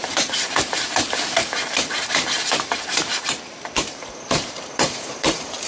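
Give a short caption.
A machete chopping into bamboo stems.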